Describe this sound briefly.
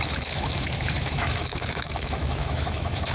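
Water running from a tap on a plastic water drum, pouring and splashing steadily.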